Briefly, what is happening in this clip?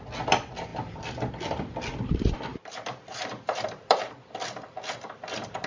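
Hand-tool work on strut-tower top-mount nuts: a ratchet and socket clicking.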